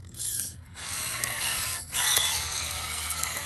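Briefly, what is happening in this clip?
Losi Nightcrawler 1/10-scale electric rock crawler's motor and geared drivetrain whining in repeated short bursts of throttle as it climbs over rocks, the pitch rising and falling with each push.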